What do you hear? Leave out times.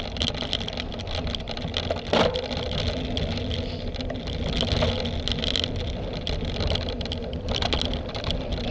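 Cyclocross bike ridden fast over bumpy grass, heard from a camera mounted on the bike: a steady low rumble with constant rattling and a few sharp knocks over bumps.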